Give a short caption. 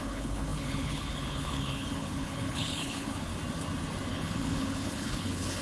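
Doosan crawler excavator's diesel engine running steadily under working load, its note shifting now and then as the boom and bucket move.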